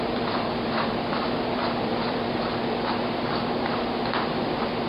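Hand-twisted stainless-steel pepper mill grinding peppercorns, a faint quick run of clicks at about three a second.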